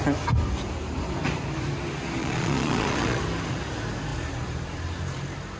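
A metal hoe blade being handled in a car's trunk, with one sharp knock about half a second in and a few faint clicks, over a steady low hum.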